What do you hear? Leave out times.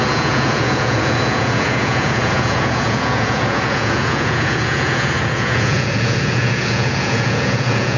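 Loaded Southern Pacific coal train passing close by: diesel locomotives running with a deep steady drone, and the hoppers' steel wheels clacking over the rail joints. It stays at one steady level throughout.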